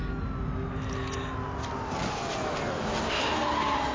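Police car siren winding down, its tone falling slowly in pitch over about three seconds above a steady lower drone.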